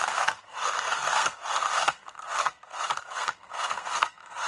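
An RC car's electric motor and gear drivetrain spinning with the wheels off the ground, a gritty whirr that surges and drops away about six times as the throttle comes and goes.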